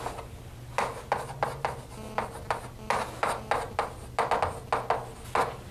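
Chalk writing on a blackboard: a quick run of sharp taps and short scratches as symbols are written, about three a second, starting about half a second in and stopping shortly before the end.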